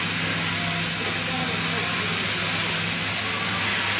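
A steady hiss with a faint low hum underneath, and no distinct knocks or handling sounds.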